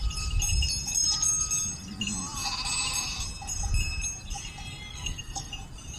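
Bells on a passing flock of goats ringing and clinking irregularly, with a bleat from the flock about two and a half seconds in.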